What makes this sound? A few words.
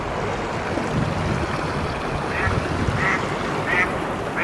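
duck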